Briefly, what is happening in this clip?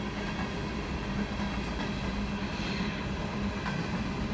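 A freight train of CSX coal hopper cars rolling steadily past, its steel wheels rumbling and clacking on the rails.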